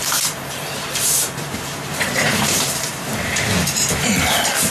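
Rustling and light knocks of plastic takeout food containers being moved and set on a table, with a man's brief low hums in between.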